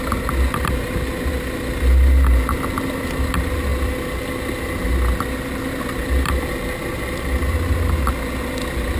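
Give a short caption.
Underwater sound through a GoPro's waterproof housing.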